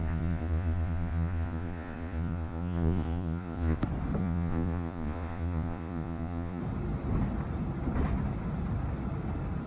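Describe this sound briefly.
Bus interior while driving in slow city traffic: the engine's low rumble and road noise, growing gradually quieter, with a few faint clicks and rattles from the cabin.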